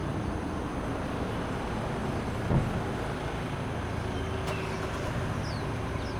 in the parking lot, traffic sound, early morning, birds chirping
Zoom H2n MS+XY